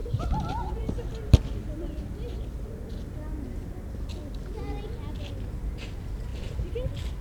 Molėtai, Lithuania, at the lake
a soundscape at the frozen lake